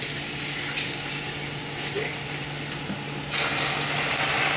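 Cubed eggplant frying in coconut oil in a glass saucepan, a steady sizzle. About three and a half seconds in, the sizzle grows louder and brighter as nama shoyu is poured into the hot pan.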